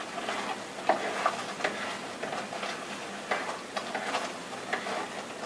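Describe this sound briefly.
A spatula scraping and knocking against a cooking pot as rice is stirred while its water cooks off, kept moving so the rice doesn't stick. It sounds as irregular soft clicks and scrapes.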